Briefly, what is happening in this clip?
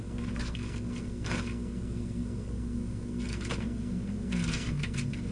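A steady low machine hum, with scattered clicks and clinks of kitchen tongs and a glass baking dish being handled.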